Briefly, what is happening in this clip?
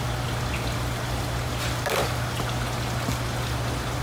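Steady trickle of running water over a low, steady hum.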